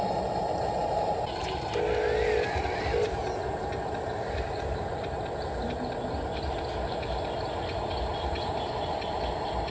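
Small electric motors and gears of radio-controlled Huina construction models, a dump truck and a hydraulic excavator, whirring steadily, with a short higher whine about one and a half seconds in.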